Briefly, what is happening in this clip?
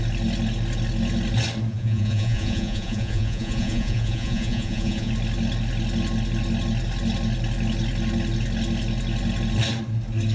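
Rebuilt 289 cubic-inch V8 of a 1967 Ford Mustang, with an upgraded four-barrel carburettor and dual exhaust, running steadily at idle just after a cold start on the first crank.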